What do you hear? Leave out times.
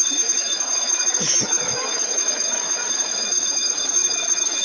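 Electric alarm bell ringing steadily without a break, sounding an evacuation, over the noise of a crowd hurrying down a stairwell.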